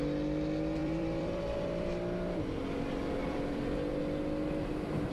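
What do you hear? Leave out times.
Car engine at full throttle, accelerating hard through the gears: its pitch climbs.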